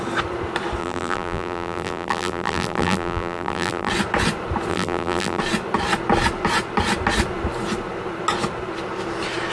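Palette knife scraping and working paint: a quick, uneven run of short rasping strokes, thickest from about two seconds in until near the end, over a faint steady hum.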